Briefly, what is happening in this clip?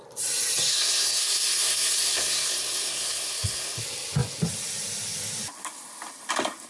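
Raw diced chicken hitting hot oil in a frying pan.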